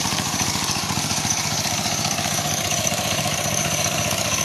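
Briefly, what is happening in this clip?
A small engine running steadily, its tone shifting a few times along the way.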